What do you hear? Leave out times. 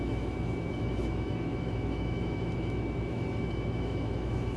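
Steady low machine hum with a faint constant high whine over it, and a few faint clicks.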